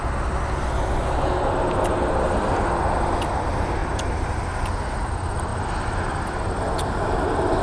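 Steady low rumble of wind buffeting the microphone outdoors, with a faint hum of background noise and a few small clicks.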